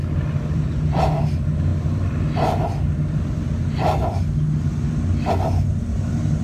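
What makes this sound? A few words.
breathing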